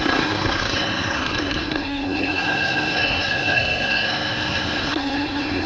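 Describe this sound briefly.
Radical SR3 race car engine heard from the onboard camera, pulling hard on a track lap.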